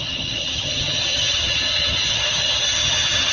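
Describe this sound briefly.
N scale model freight train running past on the layout: a steady high whir of its wheels and motor on the track.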